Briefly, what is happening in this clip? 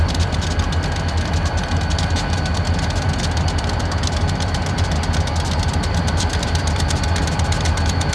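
Diesel locomotive engines of a freight train running steadily, a deep low rumble with a thin steady whine above it.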